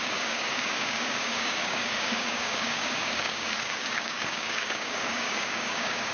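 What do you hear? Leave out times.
A waterfall pours into a river with a steady, unbroken rushing of falling water.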